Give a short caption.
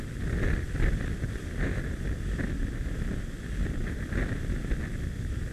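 Jet ski running at speed over choppy sea: a steady low rumble with a high engine whine that swells now and then, under heavy wind buffeting on the microphone.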